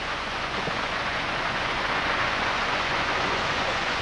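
Steady rain falling on a flooded street, an even hiss that grows a little louder over the first couple of seconds.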